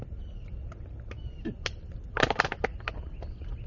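Bicycle in motion: a steady low rumble with scattered clicks and rattles, and a short burst of louder clicking about two and a half seconds in.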